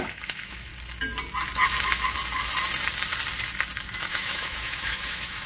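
An egg frying in hot oil in a cast-iron skillet, sizzling steadily. About two seconds in the sizzle grows louder as a slotted metal spatula lifts the egg and turns it over.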